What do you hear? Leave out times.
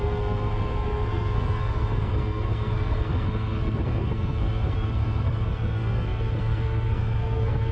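Simson S51's 50 cc single-cylinder two-stroke engine, breathing through two exhausts on a welded twin manifold, running at full throttle near top speed, a steady high drone whose pitch creeps slightly upward as the moped gains speed. Wind rushes over the microphone.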